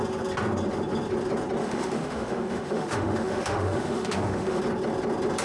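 Log splitter's motor running with a steady hum, and several sharp knocks from split firewood being handled and set down.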